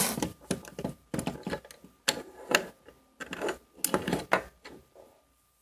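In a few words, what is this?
handling noise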